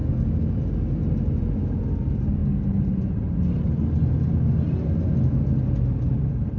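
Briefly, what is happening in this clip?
Steady low rumble of engine and tyre noise heard from inside a moving road vehicle.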